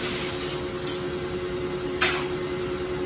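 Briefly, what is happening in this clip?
Steady hum of a running kitchen appliance fan.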